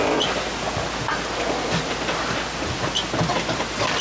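Geiger counters ticking at random: a few faint, irregularly spaced ticks and short high chirps over near silence.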